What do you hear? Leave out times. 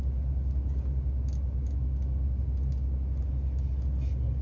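Steady low drone of a semi-trailer truck's engine and road noise heard from inside the cab while cruising on the highway.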